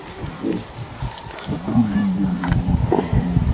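Male lion growling low as he mounts a lioness to mate, the growl starting about one and a half seconds in and carrying on in a pulsing run.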